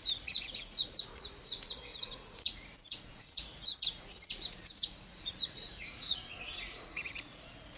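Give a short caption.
Baby chicks and ducklings peeping.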